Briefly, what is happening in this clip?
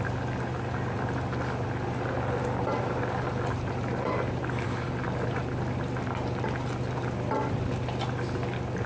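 Cream sauce bubbling in a stainless-steel saucepan as it boils down to reduce, stirred with a wooden spoon that knocks against the pot now and then. A steady low hum runs underneath.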